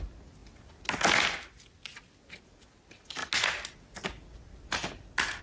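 A magician's hands handling a playing card: a short rustle about half a second in, then a few sharp snaps at uneven intervals.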